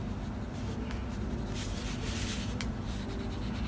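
HB graphite pencil scratching faintly across paper in short strokes, shading the spaces between drawn spirals, with a longer, louder stroke about two seconds in.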